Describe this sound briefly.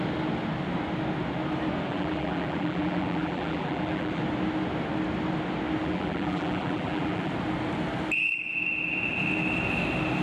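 Steady indoor velodrome ambience during a track race: a constant hum under a haze of crowd murmur and faint voices.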